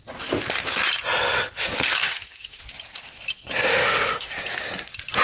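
Scrambling over cave rock: irregular scraping, rustling and sharp clicks and knocks of hands, clothing and the handheld camera against the stone, with hard breathing. The loudest knock comes about two seconds in.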